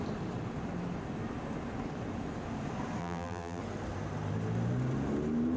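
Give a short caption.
Lamborghini Gallardo's V10 engine heard from inside the cabin, running at low revs in slow traffic.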